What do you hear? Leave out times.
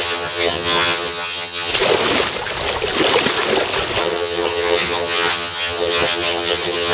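Water rushing and splashing along the hull of a sailboat under way, under a steady hiss.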